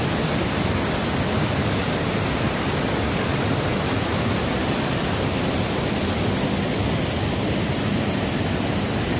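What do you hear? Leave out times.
Rushing whitewater of a rocky river's rapids and small cascades: a loud, steady, unbroken rush of water.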